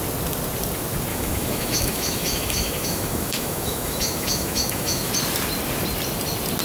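A small songbird singing two runs of about five quick repeated high notes, with one sharp pop from the burning campfire about halfway through and a fainter one near the end.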